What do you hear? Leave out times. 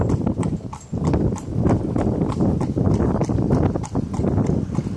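A carriage horse's hooves clip-clopping in a steady rhythm on a wet city road as it pulls an open carriage.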